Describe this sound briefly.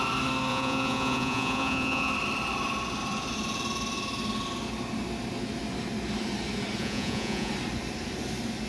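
Doosan DNM 500 vertical machining center running under power, its table traversing.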